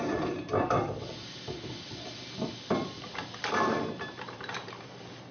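Ford 7.5 rear axle shaft being slid out of its axle tube: light metallic scrapes and clinks, with a few sharper knocks, the sharpest about three seconds in.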